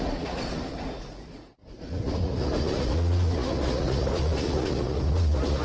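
Loud running noise of a passenger train: first a train passing close by, then a brief drop-out about one and a half seconds in, then a train's running noise heard at its open window with low buffeting on the microphone.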